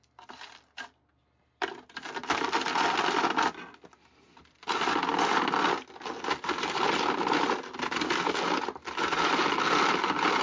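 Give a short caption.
Plastic hand-cranked grinder of a 1993 Mattel McNugget Snack Maker toy, its crank turning the gears and crushing frosted cornflakes into crumbs.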